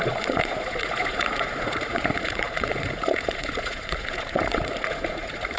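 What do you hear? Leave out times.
Underwater sound picked up by a GoPro in its waterproof housing while snorkelling over a reef.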